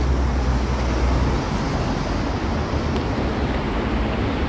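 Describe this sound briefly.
Steady highway traffic noise from cars going by.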